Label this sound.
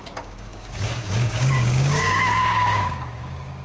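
RC car motor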